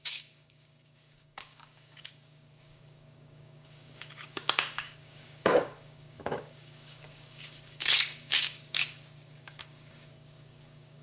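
Salt shaken from a shaker over a bowl of dip ingredients: a series of short shakes, the last three about half a second apart. A steady low hum runs underneath.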